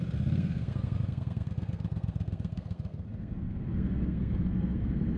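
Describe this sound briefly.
Cruiser motorcycle engine pulling away from a standstill, its exhaust pulsing rapidly and unevenly.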